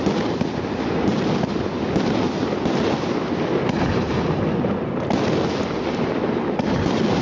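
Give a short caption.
Fireworks display: a dense, continuous barrage of bursting aerial shells and crackling stars.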